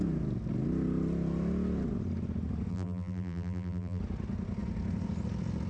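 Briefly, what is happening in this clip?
Side-by-side UTV engine running throughout.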